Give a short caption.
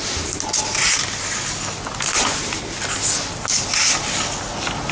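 Comic book pages being turned and smoothed flat by hand: paper rustling and swishing in short strokes.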